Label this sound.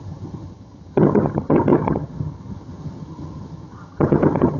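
fireworks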